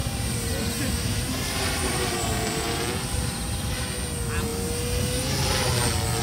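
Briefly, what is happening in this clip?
Electric Oxy 3 RC helicopter in flight, its motor and rotor whine sliding up and down in pitch as the throttle and head speed change through manoeuvres, over a steady thin high whine and a low rumble.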